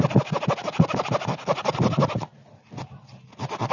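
Folding hand saw cutting through a small log, its teeth rasping on the wood in quick back-and-forth strokes. It pauses about two and a half seconds in, then resumes about a second later.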